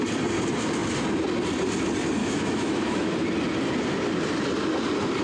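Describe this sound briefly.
Freight cars of a mixed manifest train rolling past at close range. Steel wheels run on the rail with a steady loud rumble and a rhythmic clickety-clack over the rail joints.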